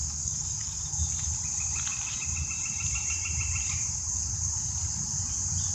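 Steady high-pitched insect chorus, cricket-like, with a fainter rapid ticking trill that joins it for a couple of seconds from about two seconds in, over a low rumble.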